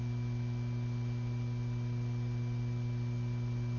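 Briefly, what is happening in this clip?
Steady electrical hum on an old film soundtrack: a strong low hum with several fainter higher tones over a faint hiss, unchanging throughout.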